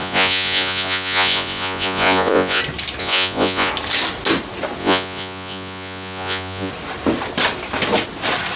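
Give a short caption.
Irregular knocks, clicks and metallic clinks as a CNC router table is levered off its levelling feet onto spring-loaded wheels.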